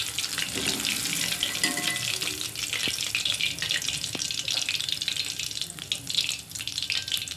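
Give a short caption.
Hot oil in a steel kadai sizzling and crackling steadily as well-fried prawn 65 pieces are lifted out in a wire strainer to drain, with a few light clicks.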